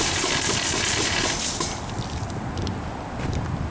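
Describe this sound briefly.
Compressed-air foam backpack sprayer discharging pepper-spray foam through a straight-stream nozzle.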